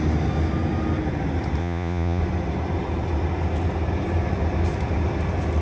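Diesel engine of a Case IH Quadtrac tractor idling, a steady low rumble.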